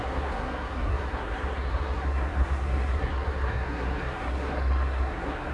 Olsztyn, Polska - West train station (4)
Train announcement. Train arrival, departure and at the same momoent cargo train is passing by.